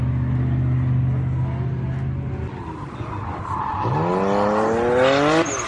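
Drift car engines at full noise: a steady engine drone, then about four seconds in a car revs hard, its pitch climbing for over a second before breaking off sharply, with tyre squeal as it slides sideways through the corner.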